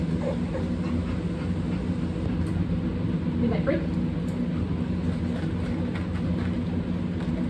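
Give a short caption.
Steady low hum, with faint scattered clicks and crunches of a dog eating dry kibble from a plate.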